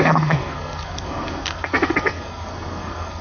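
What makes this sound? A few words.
duck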